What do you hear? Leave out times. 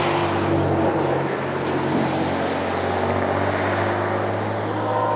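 Distant BNSF diesel locomotives and double-stack freight train running steadily downgrade.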